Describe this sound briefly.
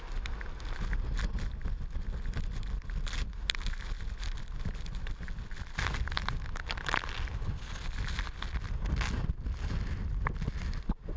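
Typhoon eyewall wind blowing hard on the microphone, a steady low rumble that swells and eases in gusts, with driving rain hitting the camera in many sharp ticks.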